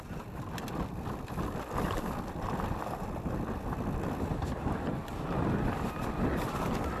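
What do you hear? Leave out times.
Wind buffeting the camera microphone over the rattle and tyre noise of an electric mountain bike rolling fast down a rough dirt singletrack.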